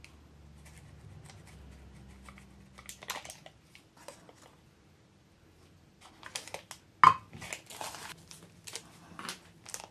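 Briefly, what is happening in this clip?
Crinkling and rustling of a paper butter wrapper and a plastic sugar bag being handled over a frying pan.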